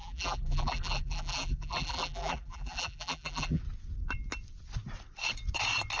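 Serrated metal digging tool scraping and cutting through a plug of dry soil among straw stubble, in quick repeated strokes of about two or three a second.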